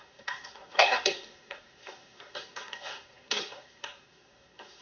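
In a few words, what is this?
food processor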